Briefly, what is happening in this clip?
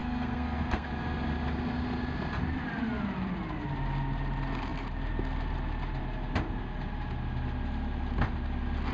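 Diesel engine of a Peterbilt 320 rear-loader garbage truck running at a raised idle.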